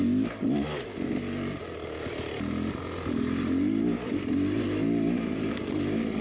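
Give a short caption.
Beta X Trainer 300's two-stroke single-cylinder engine, heard from the rider's seat, revving up and down in short bursts as the bike is worked over slippery roots and rocks.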